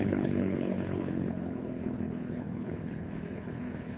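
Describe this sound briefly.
Boeing 737-800 jet airliner with CFM56-7B engines flying over.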